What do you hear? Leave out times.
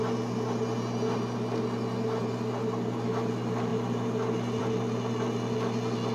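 Vertical bandsaw running steadily, its blade cutting a curve through HDPE plastic sheet.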